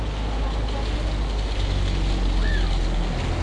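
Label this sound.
engine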